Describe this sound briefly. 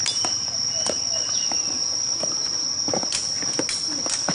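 Outdoor insect chorus: one insect's steady high-pitched buzz running without a break.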